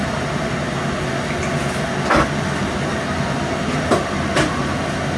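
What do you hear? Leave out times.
Stovetop cooking noise: a stir-fry of tofu skin and vegetables sizzling in a wok beside a large pot of water at a rolling boil, a steady hiss and rumble. A few sharp knocks cut through.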